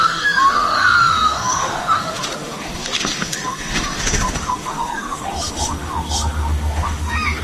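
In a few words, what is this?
birds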